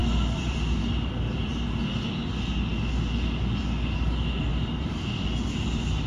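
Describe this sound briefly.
A steady droning background hum.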